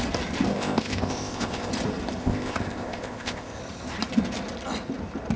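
A platform tennis rally: irregular sharp knocks of the ball on the paddles and the court, mixed with the players' footsteps.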